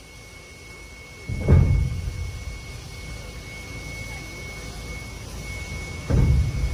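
Steam locomotive 5917, an NSW 59 class 2-8-2, moving slowly with two heavy exhaust chuffs about four and a half seconds apart, over a steady steam hiss and a thin high-pitched whine.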